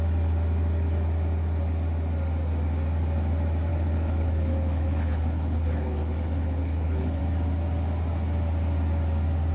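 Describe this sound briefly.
Komatsu D58E crawler bulldozer's diesel engine running steadily with a strong low hum while the dozer pushes topsoil with its blade.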